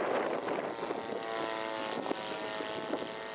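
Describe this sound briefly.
Radio-controlled model NDN Firecracker's engine and propeller droning in flight, growing louder as it comes in.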